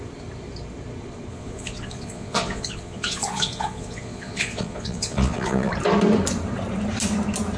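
Water dripping and small taps and clicks in an emptied stainless steel sink as wet greens are picked out of the basin by hand, with one much louder clank on the steel about two-thirds of the way through.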